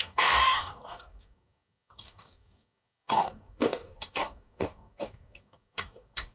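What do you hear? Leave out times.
Close-miked eating.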